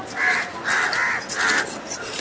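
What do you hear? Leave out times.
Fish scales being scraped off against a boti blade: a few sharp scrapes.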